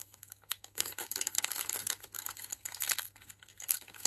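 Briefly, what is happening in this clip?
A small clear plastic bag crinkling and rustling as an earring is worked out of it, with scattered light handling clicks.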